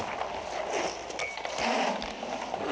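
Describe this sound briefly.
Inline skate wheels rolling and scraping on plastic sport-court tiles during roller hockey play, with sharp clacks of sticks and puck scattered throughout.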